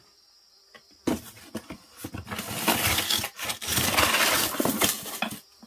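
Dry material rustling and scraping inside a clay kitchen firebox (agungi) as a hand works in it among ash, straw and twigs. After about a second of quiet, a dense crackly rustle with many small clicks starts and runs until just before the end.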